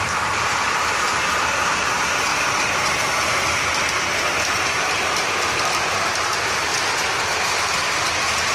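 HO scale model freight train running along the track: a steady rushing hiss of wheels and motor with faint scattered clicks.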